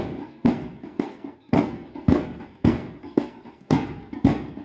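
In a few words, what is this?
drum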